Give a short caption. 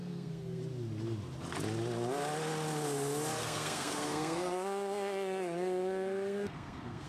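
Fiat Seicento rally car's engine revving hard on a special stage, its pitch climbing and dropping again and again as the driver accelerates, shifts and lifts off through the corners.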